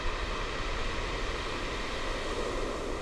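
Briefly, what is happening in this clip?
Large ocean waves breaking and washing up a stony shore, a steady rush of surf, with wind rumbling on the microphone.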